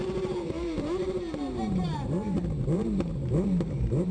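Sport motorcycle engine revved hard at the start and held high, easing down over a couple of seconds. Then a run of quick throttle blips, about three a second, as the revs rise and fall repeatedly.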